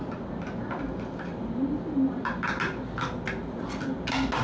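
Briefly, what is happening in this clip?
Irregular light clicks and taps, some in quick clusters.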